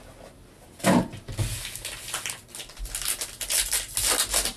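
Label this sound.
pack wrapper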